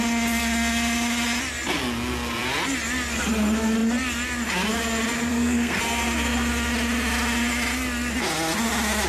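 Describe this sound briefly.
Concrete poker vibrator running in wet concrete: a steady loud hum that dips sharply in pitch several times, over a steady low rumble.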